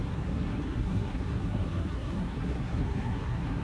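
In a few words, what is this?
airplane cabin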